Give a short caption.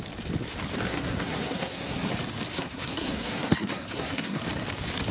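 Dog sled running over snow: a steady rushing noise of the runners sliding on the snow, with wind buffeting the microphone.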